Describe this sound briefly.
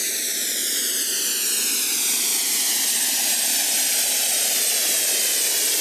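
Jet airliner engines.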